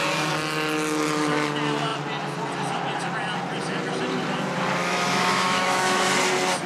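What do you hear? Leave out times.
Several race cars' engines running laps on a short paved oval.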